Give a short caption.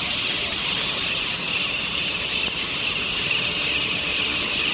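A long-bar induction hardening and tempering machine running: a steady, loud hiss with a thin, high-pitched whine held over it.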